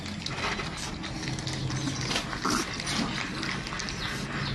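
Several puppies lapping and slurping milk and yogurt from a plate: faint, irregular wet clicks, with one louder short sound about two and a half seconds in.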